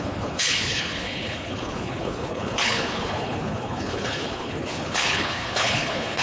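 Five sharp bangs from construction work, at irregular intervals, each echoing in a large, empty warehouse hall over a steady background noise.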